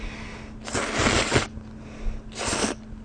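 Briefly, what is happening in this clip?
A person slurping spicy Buldak stir-fried noodles.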